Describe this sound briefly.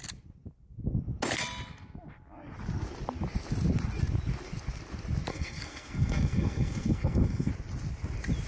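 Winchester Model 1897 pump-action shotgun firing.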